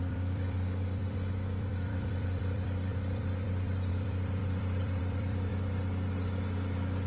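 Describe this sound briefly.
Diesel engine of heavy earthmoving machinery running steadily with a deep hum.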